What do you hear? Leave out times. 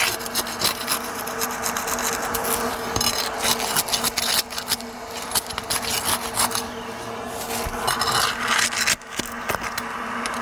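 Steel flat bar scraping and prying under asphalt roof shingles, a continuous rasping scrape broken by many sharp clicks as the shingles are loosened and checked for nails.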